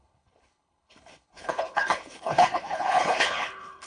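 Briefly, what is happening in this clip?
Steel parts clanking and scraping on the bed of a hydraulic shop press as the pressing block and the flattened steel bracket are lifted out: a few short knocks.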